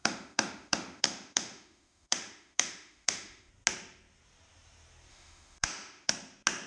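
Claw hammer driving small nails through plastic brackets into a wooden frame rib: about sixteen sharp blows in three runs of roughly three a second, with short pauses between runs. The last blow rings a little.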